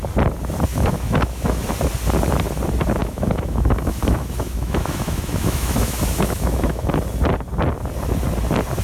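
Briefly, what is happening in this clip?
Strong wind buffeting the microphone on a car ferry's open deck, in irregular gusts over a steady rush of the sea.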